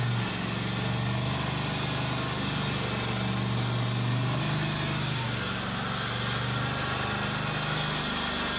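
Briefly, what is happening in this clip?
Countax ride-on mower's engine running steadily while being driven.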